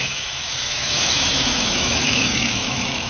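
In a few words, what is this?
angle grinder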